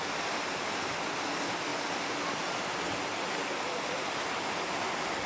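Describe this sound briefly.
Loud, even rush of running water.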